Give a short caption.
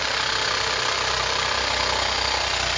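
Reciprocating saw cutting through a steel exhaust pipe flange, its motor running steadily at full speed with a high whine over the rasp of the blade.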